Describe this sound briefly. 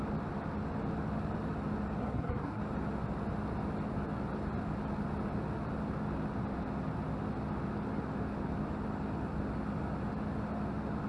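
A two-seat Spitfire's Rolls-Royce Merlin V12 engine running steadily in flight, a constant low drone mixed with the rush of air past the cockpit.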